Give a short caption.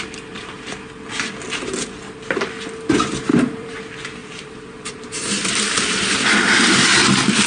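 Plastic bubble wrap crinkling and rustling as hands unwrap a boxed toy.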